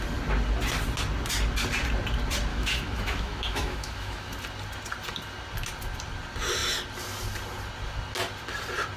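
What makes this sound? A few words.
hand movements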